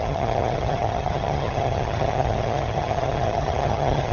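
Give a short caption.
Boat motor running steadily at low speed, a constant low hum with no change in pitch.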